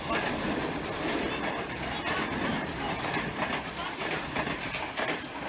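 Pakistan Railways Green Line Express passenger coaches passing at speed close by, their wheels clattering over the rail joints in a rapid run of clicks under a loud rushing noise.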